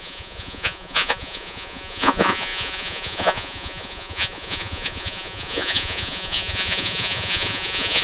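Meat frying in a pan, a sizzle that grows louder in the second half, with scattered clinks and knocks of cookware and dishes being handled.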